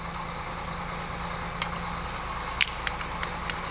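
The crane's engine running steadily at idle, with a few faint clicks.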